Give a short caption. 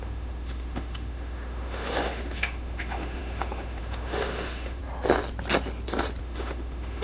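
A person chewing and biting food close to the microphone, a steady run of small wet mouth clicks and smacks.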